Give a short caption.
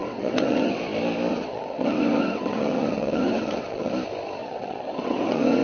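Dirt bike engine revving up and dropping back again and again as the rider works the throttle, with a few sharp clacks along the way.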